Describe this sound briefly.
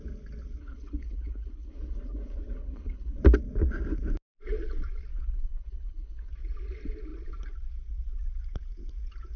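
Muffled water movement and gurgling heard through a submerged camera, over a steady low rumble.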